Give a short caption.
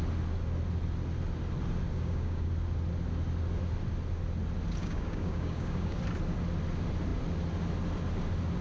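Manitex 50128 boom truck cruising at highway speed, heard from inside the cab. The diesel engine drones steadily under a constant rush of road and tyre noise.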